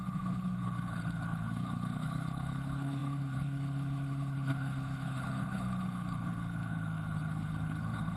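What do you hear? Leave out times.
Motorcycle engine running while riding.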